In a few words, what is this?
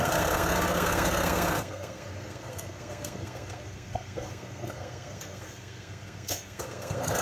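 sewing machine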